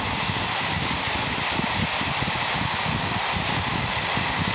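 Locomotive-hauled passenger coaches rushing past at speed behind a pair of Class 47 diesels: a steady rushing rumble of wheels on the rails.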